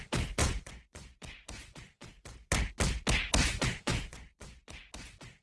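A fast run of short thumps, about five a second, loud at first, softer for a while, loud again about two and a half seconds in, then softer.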